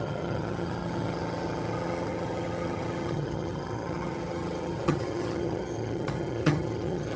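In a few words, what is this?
electric motor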